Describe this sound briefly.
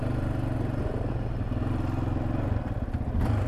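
Yamaha Raptor 700R ATV's single-cylinder engine, fitted with an aftermarket Monster exhaust, running and revving as the quad rides a dirt trail.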